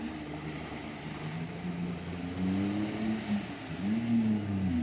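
Off-road 4x4's engine running under load, revved up and back down twice in the second half.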